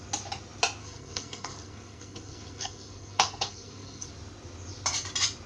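A steel spoon clinking and scraping against the bottom of an aluminium pressure cooker as it spreads melted ghee: a handful of sharp separate clicks, then a quick cluster of them near the end.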